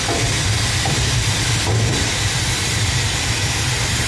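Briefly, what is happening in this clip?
Steam locomotive standing at the platform, hissing steam steadily, with a few short knocks now and then.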